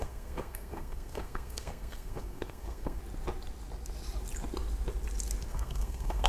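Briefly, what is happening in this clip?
A person chewing and biting food close to a clip-on microphone, with many small, irregular mouth clicks and smacks.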